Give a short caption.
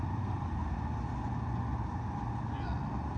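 Golf cart driving along: a steady running noise with a low hum and a faint constant whine.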